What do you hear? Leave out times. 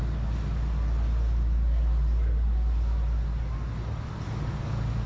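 Canal tour boat's motor running with a steady low drone, heard on board inside the brick vault under a bridge.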